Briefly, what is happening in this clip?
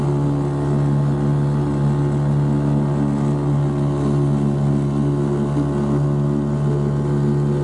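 Boat outboard motor running at a steady speed, a constant engine hum.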